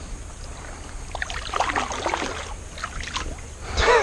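Kayak paddle strokes in shallow creek water from a Hobie Quest 13 sit-on-top kayak: soft splashes and drips over a low steady rumble. A short wavering call rises near the end.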